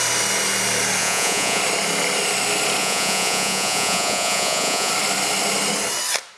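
Power drill boring into Douglas fir with a 20 mm Famag Bormax Forstner bit: a steady motor whine over the bit's cutting noise, stopping abruptly near the end.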